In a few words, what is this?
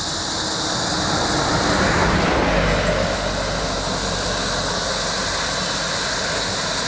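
traffic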